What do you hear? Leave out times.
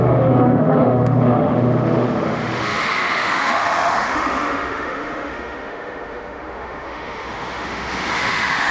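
Lisunov Li-2's twin Shvetsov ASh-62IR radial engines droning as the plane flies over.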